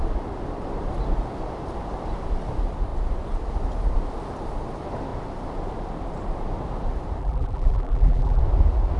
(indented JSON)
{
  "title": "Marina Serra LE, Italia - Marina Serra Parking Open Space 30092015 18.00hr",
  "date": "2015-09-30 18:00:00",
  "description": "Windy afternoon by the sea...",
  "latitude": "39.91",
  "longitude": "18.39",
  "altitude": "8",
  "timezone": "Europe/Rome"
}